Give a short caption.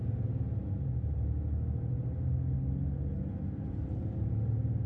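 Mercedes-Benz Citaro O530 bus's diesel engine and ZF Ecolife automatic gearbox heard from inside the passenger cabin as the bus drives along, a steady low drone whose note rises and falls a few times.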